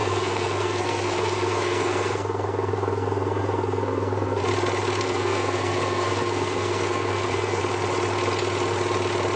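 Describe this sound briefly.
Small electric lathe running with a steady hum, while a hand-held tool scrapes against the spinning ebonite pen blank, cutting it down in shavings.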